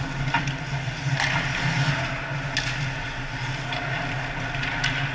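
Ice hockey play close to the net: skate blades scraping the ice and about five sharp clacks of sticks and puck, over a steady low hum.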